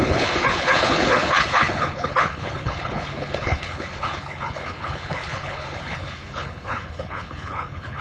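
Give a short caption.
Dogs yipping and whimpering on and off.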